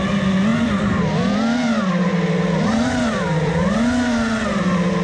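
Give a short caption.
FPV quadcopter's electric motors and propellers buzzing loudly, the pitch swelling up and dropping back several times as the throttle changes.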